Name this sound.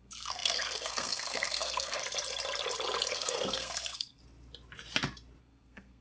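water pouring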